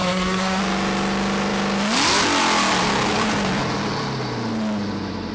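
Whipple-supercharged Ford GT's 5.4-litre V8 held at high revs, then a sharp burst of noise about two seconds in as the revs fall away. A short blip near the end before it settles lower, heard close to the twin exhaust tips.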